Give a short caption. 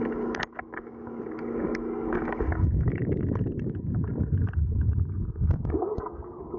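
Muffled underwater sound: water gurgling and sloshing around the camera, over a steady drone of several tones.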